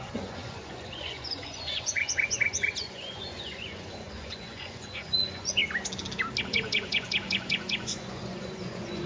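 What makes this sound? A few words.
bird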